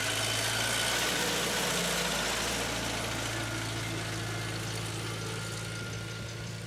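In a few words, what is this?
tractor engine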